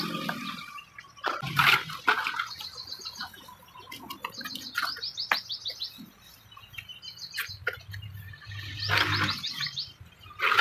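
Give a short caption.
Small birds chirping in short, repeated high trills, over wet slaps and scrapes of cement slurry being spread by hand over a mould.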